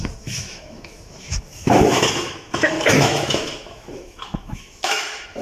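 Plastic weatherproof socket enclosure being handled, with a few sharp clicks and a loud stretch of scraping and rattling plastic about one and a half seconds in as the hinged lid is worked off.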